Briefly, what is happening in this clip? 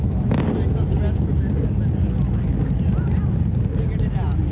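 Group of large touring motorcycles and trikes rolling slowly past at parade pace, their engines making a continuous deep rumble.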